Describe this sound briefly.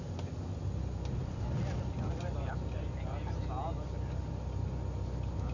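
Cummins diesel engine of a Volvo Olympian double-decker bus, heard from the upper deck as the bus drives.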